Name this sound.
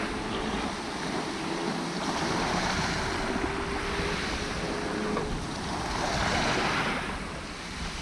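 sea waves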